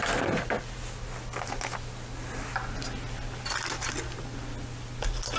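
A few faint, scattered clicks and taps of small kit parts being handled, over a low steady hum.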